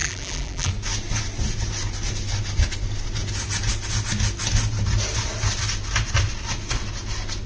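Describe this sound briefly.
Small brush scrubbing a wet, foamy circuit board: a faint, quick scratching and rubbing of bristles over the components, over a low steady hum.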